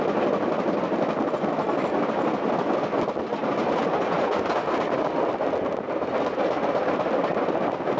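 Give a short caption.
Steam-hauled train running, heard from an open passenger wagon: a steady rumble of wheels on the track with the locomotive working ahead.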